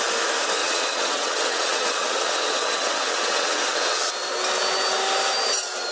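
Evolution S380CPS 15-inch chop saw's blade cutting through steel tube: a loud, steady grinding cut with a thin high whine over it. The whine rises briefly a little before four and a half seconds in, then falls steadily in pitch from about five and a half seconds in.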